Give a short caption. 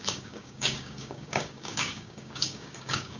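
Eating crispy fried chicken.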